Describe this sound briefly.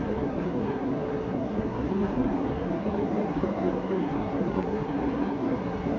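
Interior of an R68A New York City subway car running through a tunnel: a steady, loud rumble of wheels on rails.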